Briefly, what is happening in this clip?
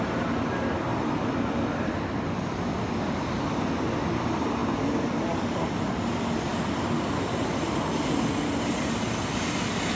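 N700 Series Shinkansen train rolling slowly along the platform as it pulls in: a steady rumble and hiss of wheels on rail and running gear.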